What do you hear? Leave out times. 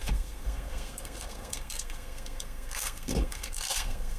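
A 2024 Bowman Chrome hobby pack's foil wrapper being torn open and crinkled in gloved hands: a run of crackles and rustles.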